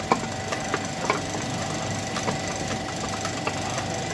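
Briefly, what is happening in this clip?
Hand tools clinking and knocking on a car engine's parts at irregular intervals during disassembly, over a steady faint hum.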